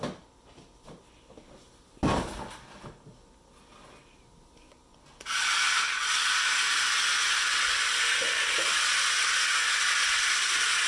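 Plastic storage bin knocking on a tile floor, with a sharp knock about two seconds in. From about five and a half seconds in comes a steady hissing scrape of the bin being pushed along the tiles.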